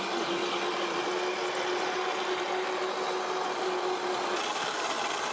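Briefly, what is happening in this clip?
Radio-controlled model tanks driving over dirt: small electric drive motors whining steadily with gearbox and track rattle.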